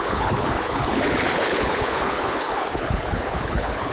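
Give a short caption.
Small waves washing onto a sandy shore, with wind buffeting the microphone.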